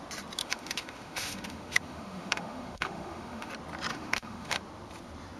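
A screwdriver prying at a plastic cover on a GM steering column, making scattered sharp clicks and scrapes of metal on plastic.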